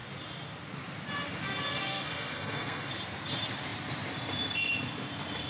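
Steady background traffic rumble with several high-pitched tooting tones over it, the loudest a short one about four and a half seconds in.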